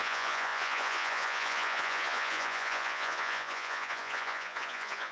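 Audience applauding, loud and steady, easing off a little near the end.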